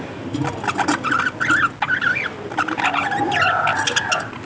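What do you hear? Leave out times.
Budgerigars chattering and warbling in a wavering run of chirps, with scattered small clicks.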